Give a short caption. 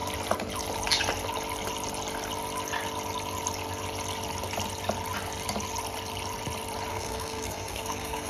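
Water running in a thin steady stream from a pet bird bath's small faucet into its basin, with a faint steady hum under it. A few brief splashes break in here and there.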